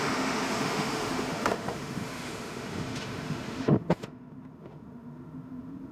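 A corrugated cardboard wine-bottle postage box with a bottle inside hits brick paving with one sharp thud about one and a half seconds in, and there is no sound of breaking glass. About two seconds later comes a louder double knock, over a steady background of traffic noise that falls away near the middle.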